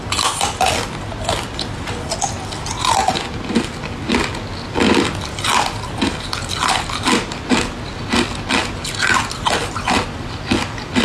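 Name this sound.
ice chewing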